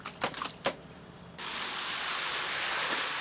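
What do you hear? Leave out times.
Running water from a hose gushing over raw chicken pieces as they are rubbed clean by hand in a steel tub and a stainless pot that overflows.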